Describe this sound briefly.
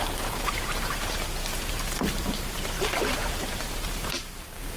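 Lake water splashing as a canoe is pushed off and waded out.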